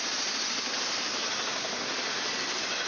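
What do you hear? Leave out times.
Diesel locomotive's multi-tone air horn sounding two blasts.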